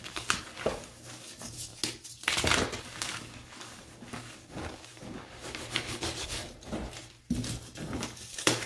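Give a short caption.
Plain and dyed Picsil gym chalk blocks crushed and crumbled by hand into loose powder: irregular dry crunching and crumbling.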